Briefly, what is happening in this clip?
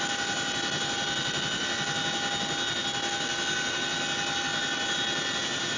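Boeing CH-47 Chinook twin-turbine, tandem-rotor helicopter heard from inside its cabin with the rear ramp open to the water: a loud, steady rush of rotor and engine noise with a high turbine whine held on several steady tones.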